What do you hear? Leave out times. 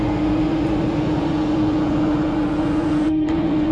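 Waterfall water sliding and splashing over bare rock, a loud steady rush. A steady low hum runs underneath it.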